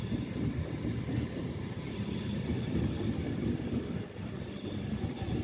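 ETR 460 Pendolino electric train pulling out of the station, its wheels rolling steadily over the rails. Faint wheel squeal comes and goes.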